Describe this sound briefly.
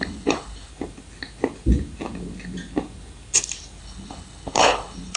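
A piece of dry 'White Velour' eating chalk being bitten and chewed.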